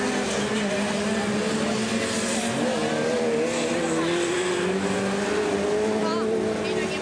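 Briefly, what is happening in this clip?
Several dirt-track race car engines running together, their revs rising and falling unevenly and overlapping, with no break.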